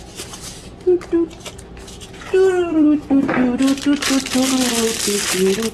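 Foam packing peanuts and cardboard rustling and crinkling as they are handled. From about halfway a woman hums a tune over the rustling, which is loudest near the end.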